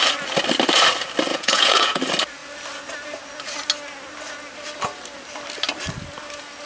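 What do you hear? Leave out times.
Hands tossing and rubbing seasoned vegetable pieces around a stainless steel tray.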